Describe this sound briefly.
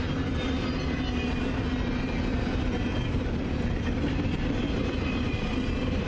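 Canadian Pacific double-stack intermodal freight train passing at speed: a steady, even rumble of steel wheels on rail with a low hum, and faint wavering high squeals from the wheels.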